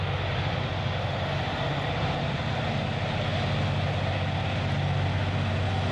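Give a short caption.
EMD G22 diesel-electric locomotive passing close by, its engine running with a deep steady hum.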